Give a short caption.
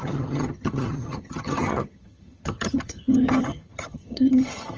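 Necchi 102D sewing machine's handwheel turned slowly by hand, its mechanism giving irregular small clicks and rubbing sounds as the needle is worked down and up to bring up the bobbin thread.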